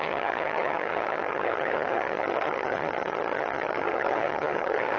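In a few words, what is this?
stream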